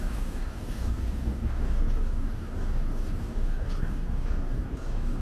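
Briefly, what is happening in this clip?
Steady low rumble of city street traffic mixed with wind buffeting the microphone.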